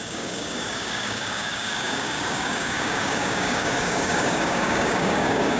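Suspended monorail train pulling out of the station and accelerating past, a rushing noise that grows steadily louder, with faint steady high-pitched whine from its motors.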